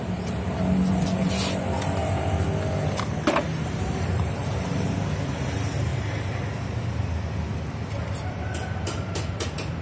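A motor vehicle engine running steadily nearby, a constant low rumble, with a few sharp metal clicks and knocks from the AC compressor's clutch pulley and parts being handled, the loudest about three and a half seconds in.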